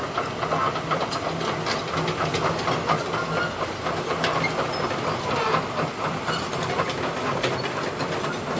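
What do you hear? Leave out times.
Komatsu PC200 and PC228 crawler excavators travelling on their steel tracks: a steady diesel engine drone with the rattling clank of the track links.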